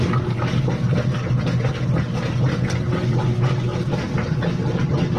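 Whirlpool top-load washing machine running, a steady motor hum with a fast scatter of small clicks and splashes as the agitator works in a tub of water. The agitator turns all the way around instead of moving back and forth, and its retaining screw is loose, which the repairer takes for the cause of the bad vibration.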